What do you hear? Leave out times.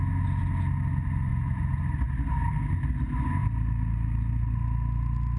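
A vehicle's engine and road noise heard from on board while driving, loud and steady.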